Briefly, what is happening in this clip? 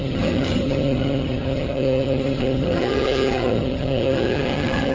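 DeHoff 218 four-spindle gundrilling machine and its parts-handling automation running.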